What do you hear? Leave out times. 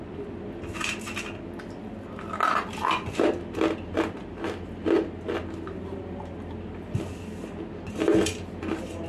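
Fingers picking over and scraping a steel plate to gather the last crumbs of dry, semi-roasted clay, close to the microphone.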